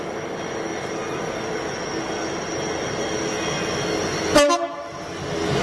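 GB Railfreight Class 66 diesel-electric locomotive, with its two-stroke V12 engine, approaching and then passing close by; its running grows much louder near the end as it draws level. A single sharp click comes about four and a half seconds in.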